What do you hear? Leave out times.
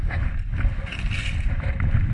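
Wind rumbling on the microphone.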